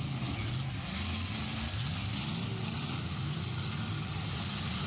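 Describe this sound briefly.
Several demolition derby cars' engines running and revving at once, their pitches rising and falling over one another in a steady, loud din.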